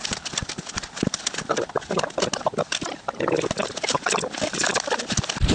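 Shovels digging and scraping in sandy soil: irregular scrapes, chinks and thuds of blades striking earth. Near the end a loud knock, then wind rumbling on the microphone.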